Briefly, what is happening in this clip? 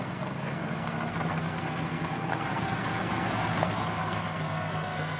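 Willys flat-fender jeep engines running as the jeeps drive along a dirt trail, their pitch rising and falling with the throttle.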